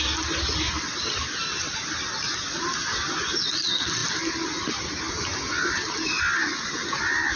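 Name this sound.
bird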